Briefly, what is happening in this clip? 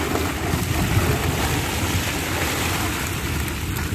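Muddy water sloshing and dripping, with wet mud squelching underfoot and a bamboo basket being handled, over a steady low rumble.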